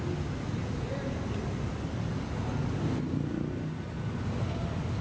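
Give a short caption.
Street ambience: steady road traffic with motor vehicles running past, and scattered voices of people nearby.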